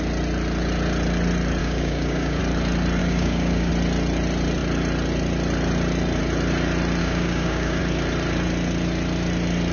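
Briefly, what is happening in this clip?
Small engine-driven water pump of a bowser skid unit running, pumping water through a corrugated outlet hose into a 1000-litre IBC tote.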